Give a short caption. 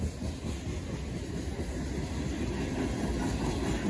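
CSX train rolling past, the rumble of its wheels on the rails growing steadily louder.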